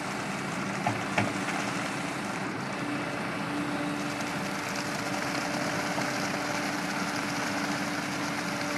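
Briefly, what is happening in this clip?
Diesel engines of a Hitachi 130 excavator and a concrete mixer truck running steadily.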